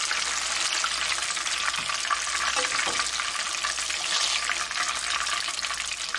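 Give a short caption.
Batter-coated banana pieces frying in shallow hot oil in a frying pan: a steady, dense sizzle, with a few light knocks of chopsticks and tongs against the pan.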